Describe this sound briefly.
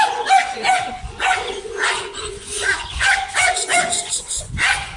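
A pack of dogs barking and yipping, with many short barks overlapping one another.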